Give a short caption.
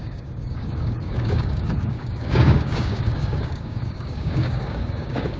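Heard from inside the cabin, a car drives a rutted, muddy, half-thawed road: a steady rumble of engine and tyres, with mud and slush splashing against the windshield and body.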